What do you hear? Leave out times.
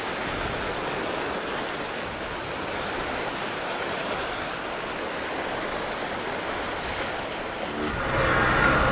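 Floodwater rushing over a river crossing, an even roar of water.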